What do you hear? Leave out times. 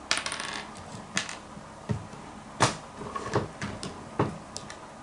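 Plastic K'nex pieces clicking as they are pressed together and knocked against a wooden tabletop: a few faint scattered clicks.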